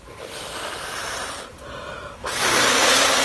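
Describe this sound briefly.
Air being blown onto wet acrylic pour paint to push a cell out into a bloom: a shorter, softer blow.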